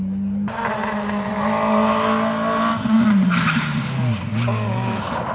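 Rally car engine held at high revs, then the revs fall from about halfway with quick up-and-down throttle blips as it slows for a corner. Sharp cracks and bangs come in over it, the loudest just after the revs start to drop and again near the end.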